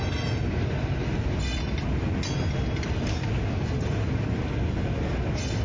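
Heavy metalworking machinery running with a loud, steady rumble, with short metallic squeals a few times.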